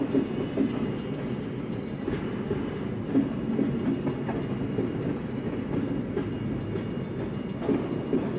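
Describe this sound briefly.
Freight train of tank cars rolling past, a steady low rumble with the clickety-clack of steel wheels over rail joints.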